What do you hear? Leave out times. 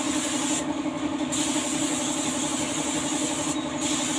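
Air spray gun hissing as clear coat is sprayed, with several brief breaks where the trigger is let off between passes. A steady low hum runs underneath.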